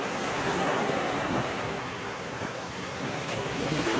Klong Muang Beach - Close recording of the waves on the beach, in Thailand
During the night at Klong Muang Beach in Thailand, microphone close to the waves on the beach.
Recorded by an ORTF Setup Schoeps CCM4x2 in a Cinela Windscreen
Recorder Sound Devices 633
Sound Ref: TH-181019T02
GPS: 8.051151, 98.755929
ประเทศไทย